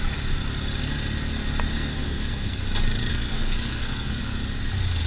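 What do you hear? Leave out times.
ATV engine running at low speed with a changing throttle, and water splashing around the wheels while the quad wades through a shallow creek.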